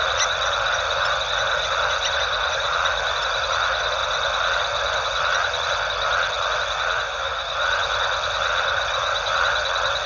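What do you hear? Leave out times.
Dense night chorus of many frogs calling together: a steady din of rapid overlapping pulses, with a thin, steady, high-pitched tone running above it.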